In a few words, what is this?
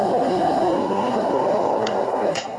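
hammer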